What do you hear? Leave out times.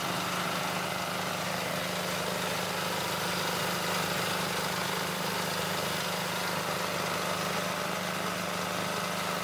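Small single-cylinder engine powering a coconut-frond shredder, running steadily at a constant speed with no change in load.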